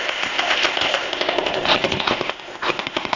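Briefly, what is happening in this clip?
Airsoft electric guns firing full-auto, a fast rattle of sharp clicks.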